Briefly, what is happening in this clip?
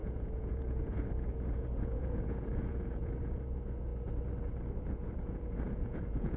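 Suzuki Burgman scooter cruising at steady speed.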